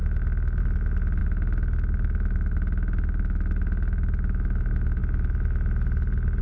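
Turbocharged Subaru EA81 engine of a Dragonfly homebuilt aircraft running steadily, driving its three-blade propeller directly, heard from inside the closed cockpit. The level and pitch stay even throughout.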